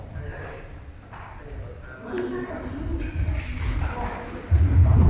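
Indistinct, low voices in a large hall, with loud low thudding that starts about four and a half seconds in.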